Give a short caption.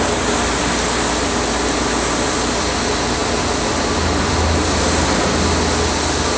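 Steady hiss of food cooking in a steel wok over a gas burner: the flame and the liquid simmering around chicken and green onion.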